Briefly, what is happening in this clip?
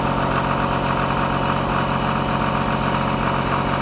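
John Deere 300B loader backhoe engine running and driving its freshly adjusted radial hydraulic pump while pump pressure is tested near 2,000 psi.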